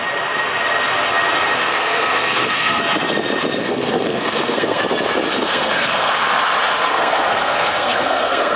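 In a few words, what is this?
jet airliner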